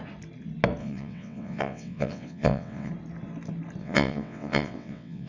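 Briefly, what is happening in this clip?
A metal spoon stirring thick porridge with marmalade and grated cheese in a glass bowl, clicking against the glass at irregular moments, with soft mushy scraping between.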